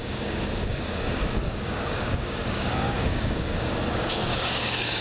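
Wind buffeting the microphone with a heavy low rumble. About four seconds in, a vehicle's tyres hiss on the wet road as it drives past.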